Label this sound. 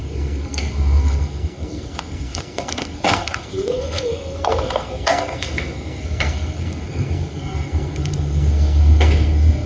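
impact driver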